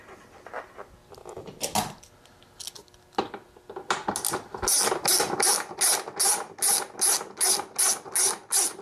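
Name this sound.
ratchet wrench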